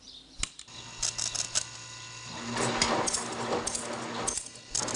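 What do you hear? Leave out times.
Washing machine rigged to drive a row of scissors, clattering and clicking with a metallic rattle over a low motor hum.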